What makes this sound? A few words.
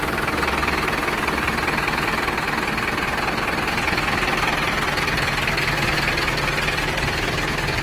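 truck engine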